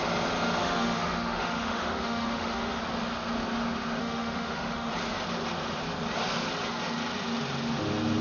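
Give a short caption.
Peugeot 205 XS's carburetted four-cylinder engine pulling under acceleration, its revs climbing several times between stretches of steady running.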